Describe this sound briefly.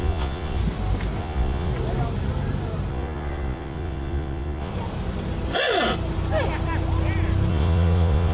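Cars driving slowly past with low engine rumble and people talking in the background.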